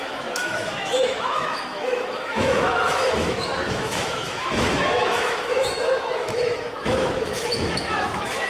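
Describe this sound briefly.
Echoing sounds of a basketball game in a gym: a basketball thuds on the hardwood floor several times over steady crowd chatter and shouts.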